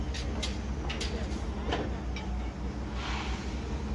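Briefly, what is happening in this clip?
Construction-site noise: a low, steady rumble of heavy machinery runs throughout.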